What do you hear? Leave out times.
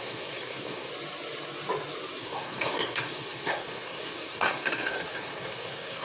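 Onion-tomato masala sizzling steadily in an aluminium degchi as fried lentil badiyan are added, with a metal ladle clinking and scraping against the pot several times.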